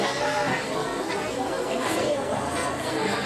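Many voices chattering at once, overlapping so that no single speaker stands out.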